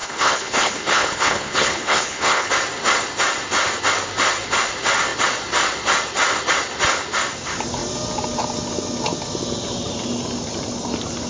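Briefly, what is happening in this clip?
A Southworth duplex steam boiler feed pump runs in on less than 10 psi of steam.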